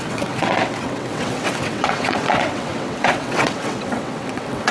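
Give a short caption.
Canary moving about a wire cage and onto its nest: scattered light taps and clicks, about ten of them, some in quick pairs, over a faint steady hiss.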